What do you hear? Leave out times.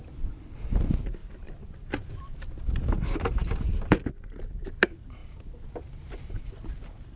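Wind rumbling on the microphone, with rustling and tearing of a cardboard box as a frozen chum block is pulled out of it, and scattered sharp knocks of handling against the boat.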